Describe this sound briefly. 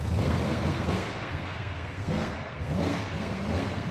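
Monster truck engine revving again and again, its pitch rising and falling.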